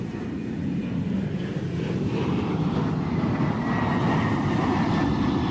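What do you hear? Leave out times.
Jet airliner passing low overhead.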